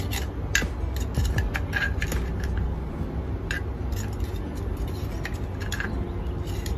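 Hot oil in a frying pan crackling, with irregular sharp pops and spits, over a steady low hum.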